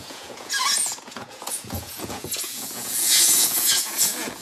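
Cardboard box and foam packing inserts being handled and pulled apart: rustling and scraping in several noisy bursts, the longest and loudest a little past the middle.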